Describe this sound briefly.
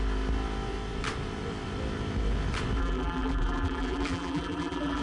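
Motorcycle engine running under way.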